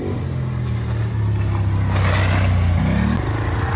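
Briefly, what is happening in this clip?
Off-road vehicle engines, ATV four-wheelers, running and revving on a trail, the pitch climbing and falling with the throttle.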